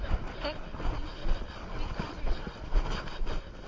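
Handling noise on a body-worn action camera as the handler walks: irregular footsteps, leash and clothing rustling against the camera, over a low rumble.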